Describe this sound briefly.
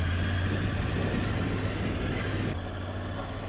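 Triumph Tiger 900 Rally Pro's three-cylinder engine running as the motorcycle is ridden along a mountain track.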